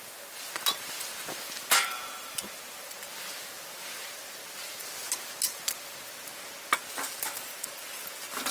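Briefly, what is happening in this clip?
Wood fire crackling in a metal fire stand: scattered sharp pops and snaps, with a few short metallic clinks as tongs shift the burning logs.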